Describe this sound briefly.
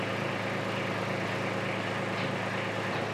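Kubota B2601 compact tractor's three-cylinder diesel running steadily while it drives the hydraulics that angle the plow blade.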